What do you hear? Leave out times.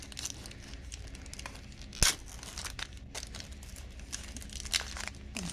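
Foil wrapper of a baseball card pack crinkling and tearing as it is opened by hand.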